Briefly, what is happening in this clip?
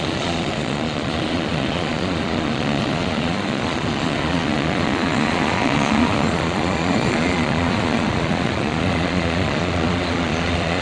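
Vehicle noise.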